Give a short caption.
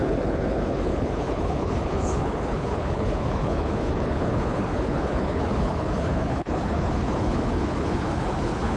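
Small RC rock crawler's electric motor and geared drivetrain running under load as it climbs over rock, a steady rumbling whir.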